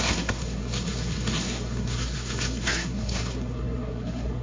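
Packaging being torn open and rustled by hand: a run of crackles and snaps that dies away after about three and a half seconds, over a steady low hum.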